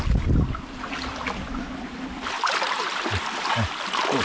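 River water splashing and sloshing as people wade and grope along the bottom by hand, with heavier splashes near the start and another burst about three and a half seconds in.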